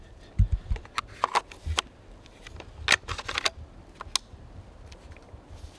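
Handling noise close to the microphone: an irregular run of sharp clicks and rustles, most of it between about a half and four and a half seconds in, with a couple of dull thumps near the start of it.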